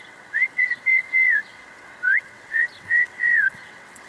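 A person whistling to call a dog: two short four-note whistled phrases, each opening with a quick rising note and ending on a falling one. The first comes about half a second in and the second about two seconds in.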